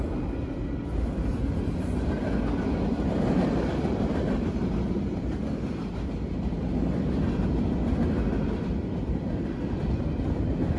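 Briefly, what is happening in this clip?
Freight cars of a Union Pacific manifest train rolling past at a grade crossing: a loud, steady rail rumble with wheels clacking over the track, the loudness swelling and dipping as the cars go by.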